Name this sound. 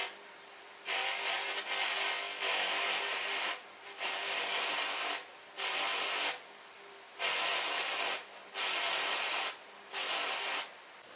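flap wheel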